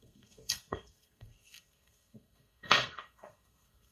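Light clicks and knocks from handling a wristwatch as it is taken out of a timegrapher's clamp and turned over, with one louder, longer knock about three seconds in.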